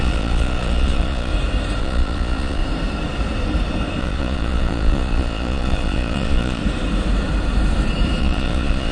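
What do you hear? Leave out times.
Amtrak Auto Train's bi-level auto-rack cars rolling past: a steady deep rumble of steel wheels on rail.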